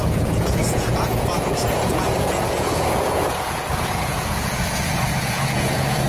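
Cab interior of a Peterbilt 389 semi truck at highway speed: the diesel engine runs with a steady low drone under constant road and wind noise.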